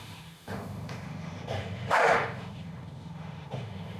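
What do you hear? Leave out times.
Corgis growling and barking at each other over a toy.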